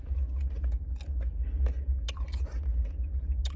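A person chewing and biting food close to the microphone, with scattered crunchy clicks, over a steady low hum.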